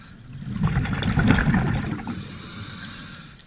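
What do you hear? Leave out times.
A diver breathing through a scuba regulator underwater.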